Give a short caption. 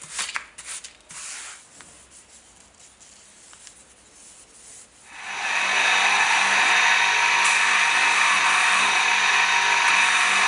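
A paintbrush sweeping sawdust off a sanding disc in quick scratchy strokes.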